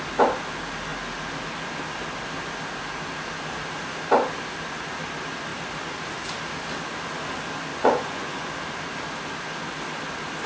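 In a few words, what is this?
taps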